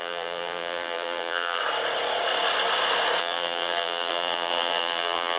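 HILTI 22 V cordless reciprocating saw, on regular (non-orbital) stroke, cutting through galvanized steel pipe. The cut gets louder about one and a half seconds in, with a steady high tone over the noise of the blade.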